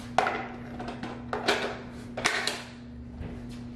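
A few sharp plastic clicks and knocks as a Milwaukee cordless nailer and its battery are handled, the battery snapping into the tool.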